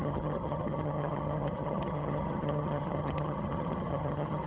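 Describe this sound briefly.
Racing powerboat's engine running at a steady pitch at racing speed, heard from on board.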